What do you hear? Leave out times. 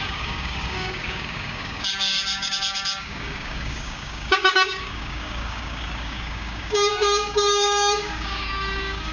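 Heavy trucks driving slowly past one after another, their diesel engines running with a steady low rumble. Air horns blast over it.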